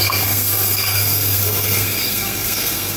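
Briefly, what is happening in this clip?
Chopped vegetables sizzling in hot oil in a small nonstick wok while a plastic spatula stirs and scrapes them, with sharp taps of the spatula on the pan.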